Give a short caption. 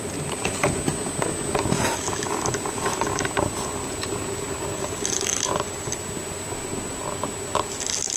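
Giant African land snail (Achatina fulica) rasping an eggshell with its radula.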